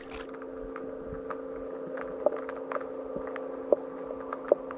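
Underwater sound picked up by a dive camera: a steady low hum of two even tones, with scattered sharp clicks and snaps.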